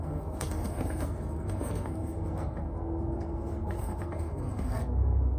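Granular bonsai soil being poured and scattered onto the surface of the pot: a run of many small gritty ticks and rattles. It starts with a sharp click about half a second in and stops abruptly about four and a half seconds in.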